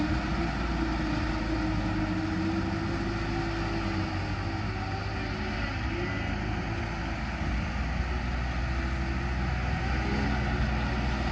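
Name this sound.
vehicle engine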